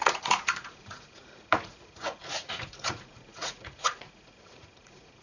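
Craft supplies being handled on a desk: a scatter of light clicks, taps and paper rustles from plastic stamping tools and card. The clicks thin out over the last second or so.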